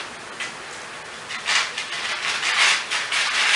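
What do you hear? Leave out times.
Kittens scrabbling and rustling on the blanket and plastic floor of a pet carrier.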